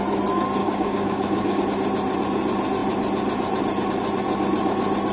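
Electric sewing machine running steadily at an even speed, stitching a straight seam through fabric.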